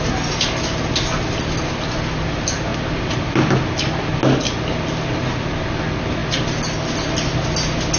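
Close-up eating sounds from a meal of a burger and noodles: clusters of wet mouth clicks and smacks from chewing, with two louder knocks about three and a half and four and a half seconds in.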